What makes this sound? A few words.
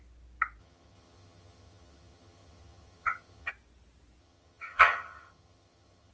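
click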